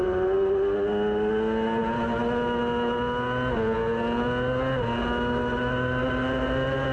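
A 600-class racing motorcycle's engine running hard at high revs. The pitch climbs steadily under acceleration, then dips twice in quick succession, about three and a half and five seconds in, as it shifts up, and holds fairly steady after that.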